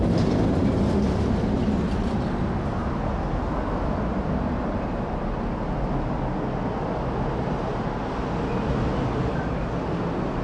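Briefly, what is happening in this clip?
City street traffic noise: a steady rush of passing vehicles.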